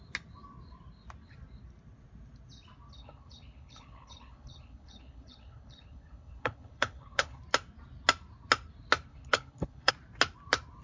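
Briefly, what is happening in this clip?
Knife chopping on a thick wooden chopping block.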